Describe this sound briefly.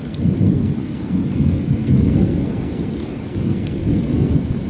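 Thunder over steady rain.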